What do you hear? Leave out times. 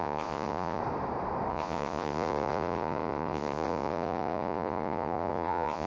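Aerial fireworks launched from street level, going off in a rapid, unbroken stream of crackles and pops with many sharp bangs as shells burst overhead.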